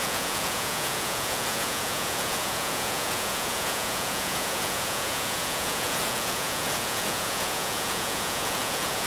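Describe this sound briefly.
JetCat turbine of a Boomerang Elan model jet running in flight, mixed with rushing air, heard from on board right beside the engine as a loud, steady hiss that does not change.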